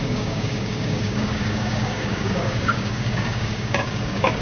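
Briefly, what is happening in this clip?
Oil sizzling steadily under a seafood green-onion pancake frying on a flat steel griddle, with metal spatulas scraping and clicking against the griddle now and then.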